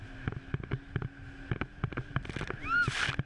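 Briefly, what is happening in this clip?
Sea-Doo jet ski running across the lake, muffled through a waterproof camera case: a steady engine drone with water slapping and thumping irregularly against the hull.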